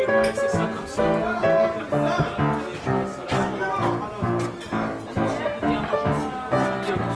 Blainville-sur-Mer, France - La Cale
People eating at La Cale restaurant with a piano player, Zoom H6
1 November